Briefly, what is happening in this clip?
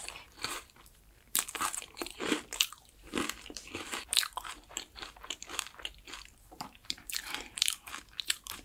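Close-miked biting and chewing of flaky, caramelized kouign-amann pastry, with many crisp, crackling crunches coming irregularly throughout.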